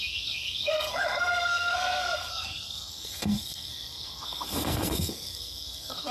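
A rooster crowing faintly: one call of about a second and a half, starting about a second in. A single knock follows, then a brief burst of noise near five seconds.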